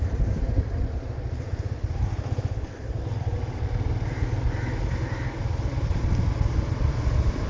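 Motorcycle riding along a road, its engine running under a steady low rumble of wind on the microphone.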